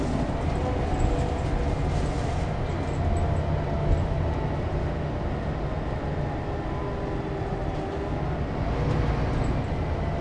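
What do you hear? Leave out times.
Scania K360UA articulated bus under way, heard from inside the cabin: the diesel engine and ZF Ecolife automatic transmission whine over a steady rumble of road noise, with tones gliding up and down as speed and gears change.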